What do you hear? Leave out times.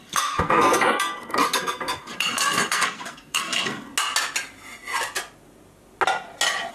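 White ceramic plates and bowls clinking and clattering as they are taken out of a dishwasher and stacked on a kitchen counter: a run of irregular clinks with short pauses between them.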